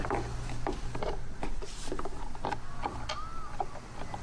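Irregular clicks, taps and light knocks as a kayak motor mounting plate and its screws are handled and set in place on the kayak's stern, over a steady low hum.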